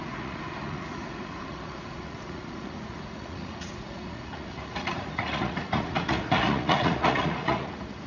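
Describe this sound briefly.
Diesel engine of a Cat tracked excavator running steadily under load while digging.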